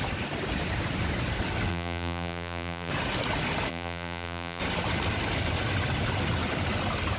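Water pouring from a plastic inlet pipe into a concrete fish pond: a steady, unbroken splashing rush.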